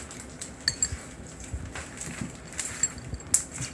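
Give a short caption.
A cat crunching hard, dry uncooked spiral macaroni from a bowl, giving a string of irregular crunches and sharp clicks.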